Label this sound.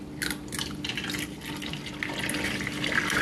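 frying egg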